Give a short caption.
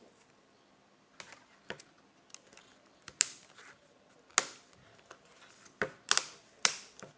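Sharp, irregular clicks and snaps from the plastic body of a Samsung Galaxy J3 (2016) as it is handled and pressed together along its edges, its clips snapping into place.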